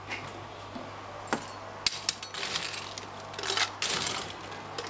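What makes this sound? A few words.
food muddling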